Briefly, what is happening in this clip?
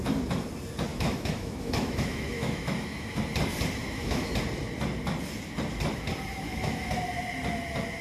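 Toei Mita Line 6300-series electric train pulling into the station, its wheels clacking regularly over rail joints over a low rumble.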